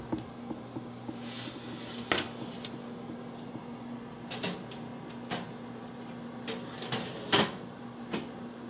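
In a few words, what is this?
baking trays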